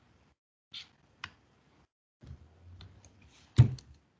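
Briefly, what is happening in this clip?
Scattered clicks from a computer mouse and keyboard, several coming in quick pairs.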